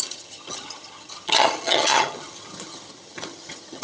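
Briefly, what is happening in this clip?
Steel parking-brake linkage parts (cable hardware and a lever bracket) clinking and rattling as they are handled and fitted to the frame, in scattered clusters of sharp metallic clicks with quieter gaps between.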